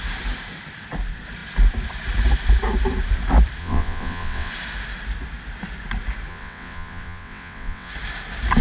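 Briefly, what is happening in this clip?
Wind and road rumble on a camera fixed to a bicycle as it is ridden.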